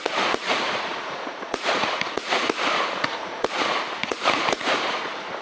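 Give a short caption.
Three Brothers Pyrotechnics Hercules Limited Edition firework barrages firing together: a dense, continuous volley of shots and loud bursting reports.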